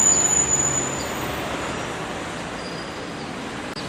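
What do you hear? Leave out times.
Alstom Citadis 302 tram running along its track: a steady mix of motor and wheel noise.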